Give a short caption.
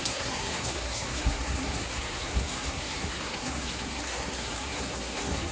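Rain hitting a car's windshield and roof, heard from inside the moving car over a steady low road rumble, with scattered sharp taps of single drops.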